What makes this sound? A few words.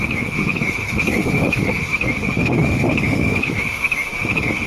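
frog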